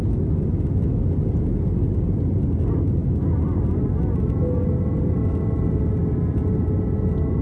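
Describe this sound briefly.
Airbus A320's jet engines at takeoff thrust, heard from inside the cabin.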